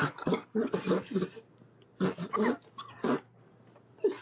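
A woman laughing in short, choppy bursts with brief gaps between them.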